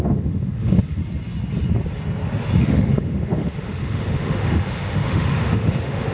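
Diesel locomotives of a BNSF freight train running as they pass, a heavy, steady low engine rumble with a broad hiss of noise layered on top from about a second in.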